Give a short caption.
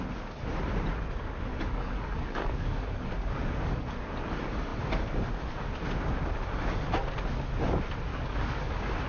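A fat bike ridden fast over a snowy trail: steady wind buffeting the microphone over the rumble of the wide tyres.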